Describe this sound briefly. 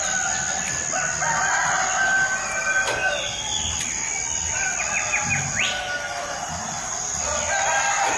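Roosters crowing again and again over chirping and trilling songbirds, with a steady high insect buzz behind them.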